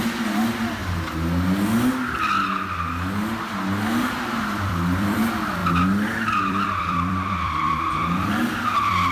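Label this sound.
drifting car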